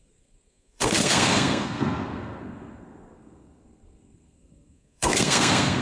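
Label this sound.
rifle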